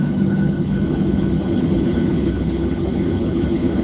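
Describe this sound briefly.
Boeing 737-700's CFM56-7B jet engines at taxi power, heard inside the cabin: a steady low drone with a thin, steady whine above it.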